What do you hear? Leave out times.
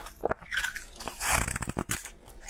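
Close-miked biting and chewing of a block of porous, foamy ice.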